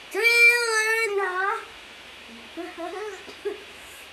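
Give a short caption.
A young boy singing two long held notes in a high child's voice.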